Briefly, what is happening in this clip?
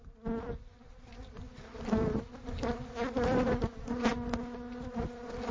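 A swarm of defensive Africanized honey bees buzzing loudly right at the microphone as they cover the camera. The buzz swells and fades and wavers in pitch, with scattered knocks, typical of bees hitting the camera in an attack pursuit.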